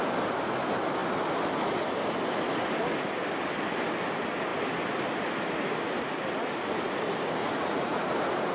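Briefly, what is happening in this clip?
Langfossen waterfall: a steady, loud rush of water tumbling down over rock.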